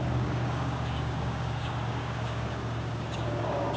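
A steady low engine hum, easing off slightly toward the end.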